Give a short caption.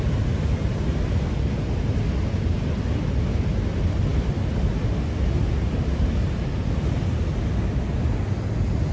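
Crescent Falls, a 27 m waterfall on the Bighorn River, pouring into its pool, with the river's rapids running close by: a steady, even rush of water.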